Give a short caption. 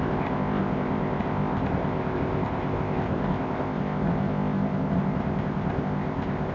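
Mercedes-Benz W126 300 SDL's 3.0-litre six-cylinder turbodiesel cruising at Autobahn speed, heard from inside the cabin as a steady engine drone mixed with wind and tyre noise. A few brief clicks come late on.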